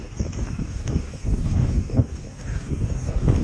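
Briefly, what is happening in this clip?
Wind buffeting a helmet-mounted camera's microphone as a mountain bike rolls along a dirt trail, with a low rumble of the tyres on dirt that rises and falls in gusts.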